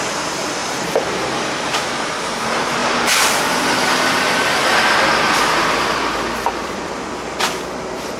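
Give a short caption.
Scattered sharp knife taps on a cutting board as fruit is cut, over a steady high hiss.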